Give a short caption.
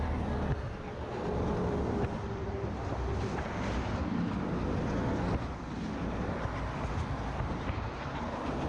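Wind rushing over the microphone of a car moving at highway speed, with road and tyre noise underneath.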